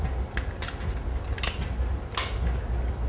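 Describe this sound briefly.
A steady low hum under a scattering of light clicks and clinks.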